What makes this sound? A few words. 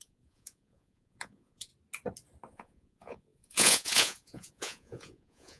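plastic wrapper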